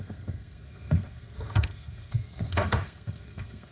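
Irregular knocks and thumps of fishing gear being handled in a boat, the sharpest about a second in and near three seconds in.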